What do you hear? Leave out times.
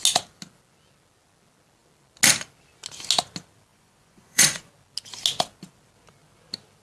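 Spring-loaded desoldering pump (solder sucker) clearing solder from circuit-board pads.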